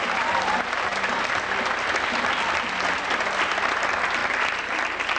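Theatre audience applauding, with a few voices calling out near the start; the clapping starts to thin near the end.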